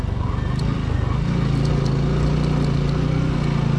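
Motorcycle engine running at low speed, close up from on the bike. About a second in its note changes and then holds a steady hum, with faint scattered ticks over it.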